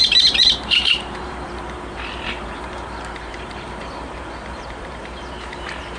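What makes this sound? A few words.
animal calls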